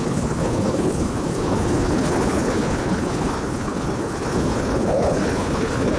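Ocean surf washing in a steady, low-heavy rush, with wind buffeting the microphone. One short knock comes shortly before the end.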